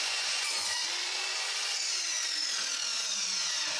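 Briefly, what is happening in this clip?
Electric mitre saw running and cutting through timber. The motor's pitch dips and recovers again and again as the blade bites into the wood.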